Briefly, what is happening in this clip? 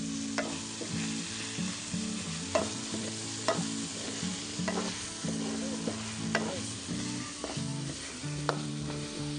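Marinated chicken pieces frying in hot oil in a large metal wok over a wood fire, sizzling steadily.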